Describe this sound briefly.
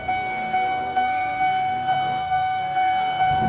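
Level-crossing warning bell ringing with rapid, evenly repeated strikes.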